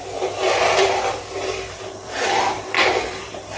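Metal slotted ladle stirring thick milk paayasam in a metal pot, scraping and swishing around the bottom and sides in repeated strokes, with a sharp clink about three seconds in. The milk is just coming to the boil.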